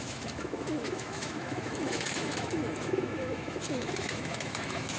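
Domestic flying pigeons cooing: a series of low, wavering coos, with a couple of sharp clicks about two and four seconds in.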